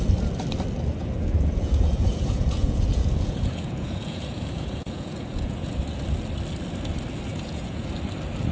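Open wood fire burning under a wide metal frying pan, with a low rumble and a few faint crackles; the rumble is strongest in the first few seconds.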